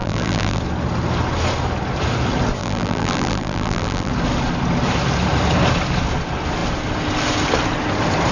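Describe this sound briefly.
An engine idling with a low, steady hum, under wind buffeting the microphone.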